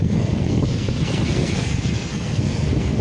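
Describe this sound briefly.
Wind buffeting the microphone over small sea waves washing onto the beach.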